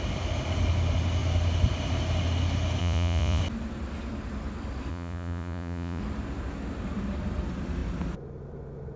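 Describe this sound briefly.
Car noise in several abruptly cut stretches.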